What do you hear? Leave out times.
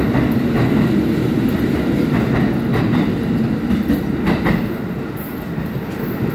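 New York City subway train running beside an elevated station platform.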